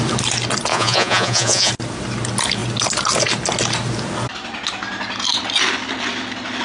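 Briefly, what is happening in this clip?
Close-miked eating sounds: bites, crunches and chewing of gummy candy and crunchy snacks, many sharp crunches in quick succession.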